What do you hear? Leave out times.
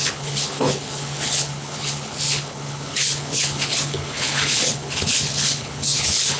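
Cats moving about on fabric bedding and a cat tower: scattered soft rustles and clicks.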